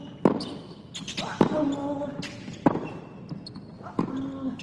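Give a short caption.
Tennis rally on a hard court.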